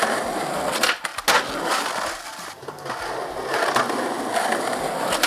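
Skateboard wheels rolling steadily on rough concrete, with a few sharp clacks along the way. Near the end come two loud cracks: the tail popping for an ollie over a bar and the board landing.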